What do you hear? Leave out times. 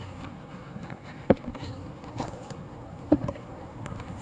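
Kitchen knife cutting through fresh green bean pods held in the hand: faint, scattered clicks and snaps.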